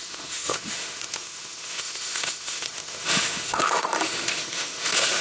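Dry leaf litter crackling and rustling as it is disturbed, with a cluster of sharp clicks about three and a half seconds in, the loudest moment.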